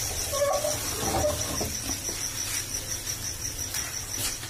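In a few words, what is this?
cookware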